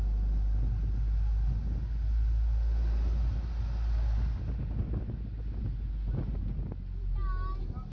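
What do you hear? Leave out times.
Wind buffeting the microphone and the rumble of an open-sided tour truck driving along a paved road, with a deep steady drone and fluttering noise throughout.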